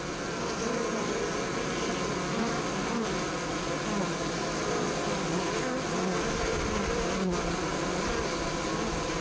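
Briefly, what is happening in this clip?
Honey bees buzzing close by at a hive entrance, the pitch of the buzz rising and falling as single bees fly past, over a steady hum. A few sharp taps cut through it.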